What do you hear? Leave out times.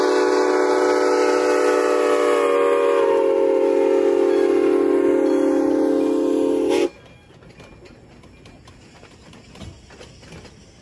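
Steam whistle of ATSF 3415, the Santa Fe 4-6-2 Pacific steam locomotive, sounding the grade-crossing signal: two long blasts, one short and a final long one, with steam hiss over the tone. Each blast rises a little in pitch as the whistle opens.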